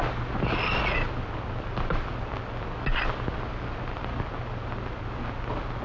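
Steady hum and hiss of an old film soundtrack, with a few scattered light clicks and knocks, the loudest about three seconds in.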